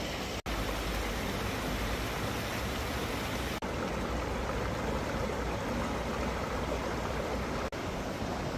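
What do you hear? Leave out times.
Shallow rocky mountain stream running over stones and small rapids: a steady rush of water, broken by a few brief gaps where shots are joined.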